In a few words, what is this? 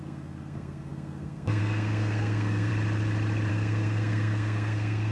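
boat engine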